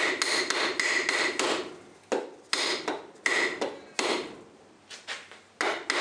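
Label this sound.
hammer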